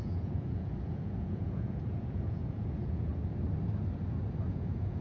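Steady low rumble of an airliner's jet engines and rushing air heard inside the passenger cabin in flight.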